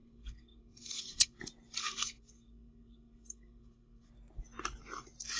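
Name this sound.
handbag handling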